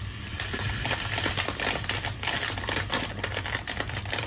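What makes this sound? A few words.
plastic packet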